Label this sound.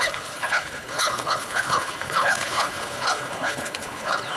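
goose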